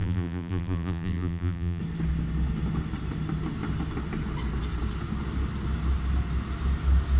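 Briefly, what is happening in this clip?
Heavy diesel machinery running steadily with a low engine hum.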